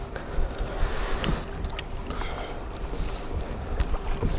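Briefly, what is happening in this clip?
Wind rumbling on the microphone and water sloshing against a kayak hull, with a couple of sharp clicks.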